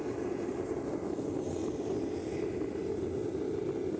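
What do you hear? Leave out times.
Propane burner of a home foundry furnace burning steadily at a low gas setting, a continuous low rushing flame noise as it gently warms the freshly rebuilt furnace lining.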